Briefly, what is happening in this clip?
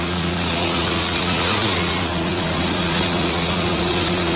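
Backpack brush cutter's small engine running steadily, its line trimmer head whirring through grass, together with a walk-behind lawn mower's Honda 190cc engine running. The engines hold a steady pitch with no let-up.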